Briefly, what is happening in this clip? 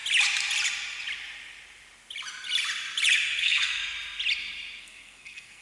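Indian ringneck parakeet giving soft, quick chirps and chatter in several bursts with short pauses between them, while its head is being scratched.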